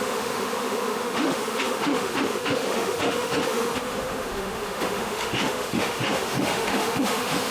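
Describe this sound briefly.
Honeybees buzzing around the hives in a steady drone.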